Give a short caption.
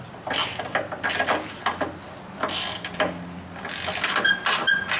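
A hand socket ratchet clicks in quick runs as 15 mm sway bar bracket bolts are backed out. The clicking gets denser and louder.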